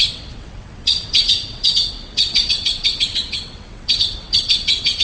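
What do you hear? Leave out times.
Yellow-billed blue magpie calling.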